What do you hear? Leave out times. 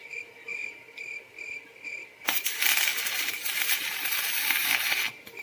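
Electric arc welding on a steel pipe.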